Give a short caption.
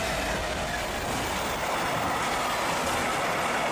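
Class 66 diesel-hauled freight train, its wagons loaded with long pipes, passing over the level crossing at speed.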